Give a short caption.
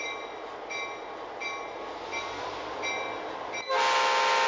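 Diesel locomotive's multi-chime air horn sounding four blasts.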